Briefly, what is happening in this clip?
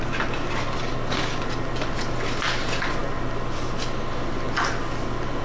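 Scattered light clicks and rustles of a steelbook disc case and its packaging being handled.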